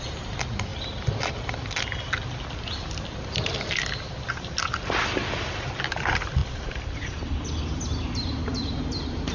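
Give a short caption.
Eggs cracked on the rim of a steel frying pan of bacon and beans.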